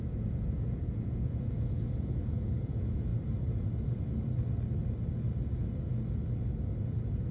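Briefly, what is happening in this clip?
Cabin noise of a Boeing 737 MAX on approach, heard from a seat beside the wing: its CFM LEAP-1B turbofans and the airflow make a steady low rumble, with a faint steady tone above it.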